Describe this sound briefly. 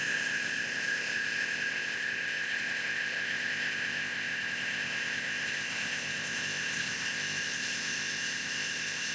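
Two small live-steam model engines, a Microcosm M29 and M30 with vertical twin cylinders, running steadily with a continuous hiss of steam and light mechanical running noise.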